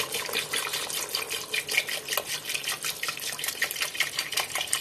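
Milk pouring in a stream from a carton into a stainless steel pot of chicken in sauce, splashing and crackling as it hits the food.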